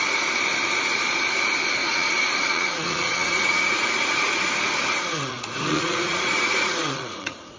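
Countertop blender motor running at full speed, puréeing a green chutney of coriander, chillies, garlic and vinegar: a loud, steady whir with a high whine, its pitch dipping and rising a few times past the middle. Near the end a click, and the motor winds down.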